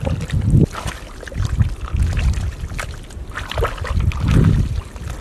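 Wet mud squelching and muddy water trickling and sloshing as hands and feet work through a shallow mud pool. Scattered small splashes and sharp wet smacks are heard throughout.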